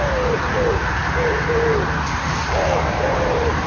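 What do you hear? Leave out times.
A pigeon cooing faintly: a long run of short, curving coo notes, repeated in groups with short pauses between them.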